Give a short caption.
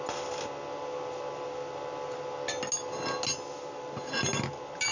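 Steel pieces clinking and clanking against each other and against tools several times.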